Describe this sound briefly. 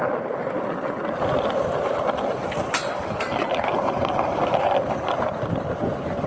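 Skateboard wheels rolling over rough concrete: a steady rolling noise, with a few sharp clicks.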